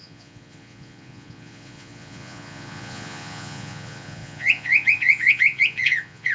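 Greater green leafbird (cucak ijo) calling: a fast run of about ten sharp, falling notes, then two or three slower ones near the end. Before it, a motor vehicle passes in the background as a low hum that swells and fades.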